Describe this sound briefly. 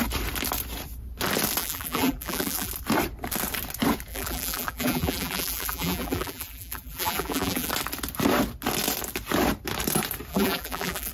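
Hands squishing, stretching and folding a creamy clay-and-jelly slime, giving a dense, irregular run of wet clicks and small air-pocket pops. There are a few short pauses as the slime is regripped.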